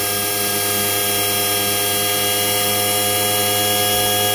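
Steady electrical hum with several fixed whining tones from a homemade three-phase inverter running a mains AC motor, its DC bus pushed to about 285 volts.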